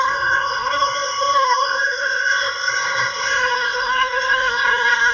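A man's long, loud yell held on a single pitch without a break, sinking slightly in pitch as it goes.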